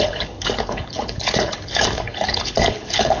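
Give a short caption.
Cold milk poured from a screw-cap carton into a partly filled glass jug, glugging and splashing in a quick, irregular run of short gurgles.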